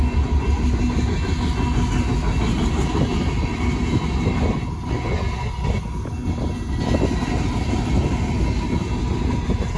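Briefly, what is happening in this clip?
Freight train's boxcars and refrigerator cars rolling past at a grade crossing: a steady rumble with the wheels clacking over the rail joints.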